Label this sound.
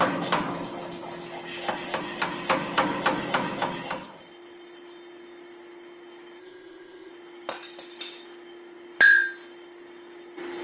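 power hammer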